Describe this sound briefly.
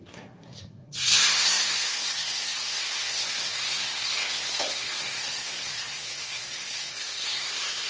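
A few light clinks of a utensil.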